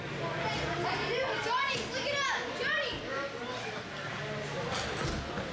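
Crowd of spectators at a youth ice hockey game: overlapping voices and shouts, with a cluster of high calls about one and a half to two and a half seconds in.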